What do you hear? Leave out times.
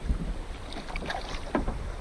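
Wind rumbling on the microphone over choppy sea water splashing around a plastic kayak, with a few short splashes.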